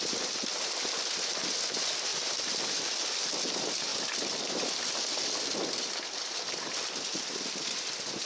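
Large goma ritual bonfire burning with a continuous crackling hiss and many sharp pops.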